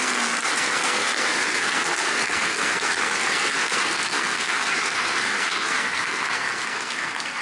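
Audience applauding steadily at the end of a conference talk, dying away near the end.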